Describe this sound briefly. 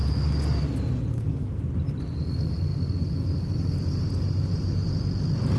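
Steady low rumble of a road vehicle.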